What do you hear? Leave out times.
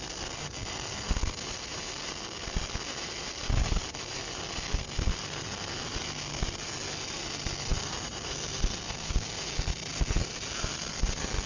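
MIG welding arc from a TOPGUN MIG-315VS welder running a fillet bead on a steel T-joint.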